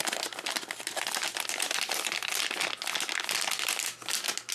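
Plastic blind-bag packet crinkling as it is torn open and handled, a dense run of irregular crackles that stops shortly before the end.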